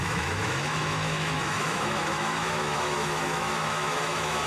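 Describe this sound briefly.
Drag-race car engines running at the starting line.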